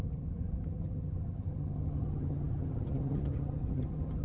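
Supercharged Toyota 5.7-litre V8, swapped into a 4Runner, running under way with road noise, heard from inside the cabin as a steady low rumble.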